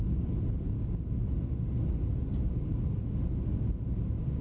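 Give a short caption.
Cabin noise inside a Boeing 737-700 in its climb: its CFM56 engines and the airflow make a steady, mostly low-pitched rush, with a faint steady hum on top.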